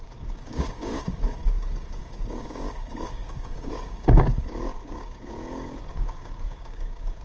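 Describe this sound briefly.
KTM 300 XC-W two-stroke single-cylinder dirt bike engine revving up and down as the bike is ridden along a rough trail, with a few sharp knocks.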